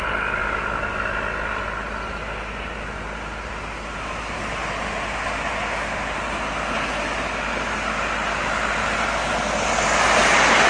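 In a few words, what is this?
traffic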